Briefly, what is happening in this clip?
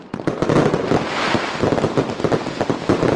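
Fireworks barrage: many aerial shells bursting at once in a dense, continuous crackling and banging.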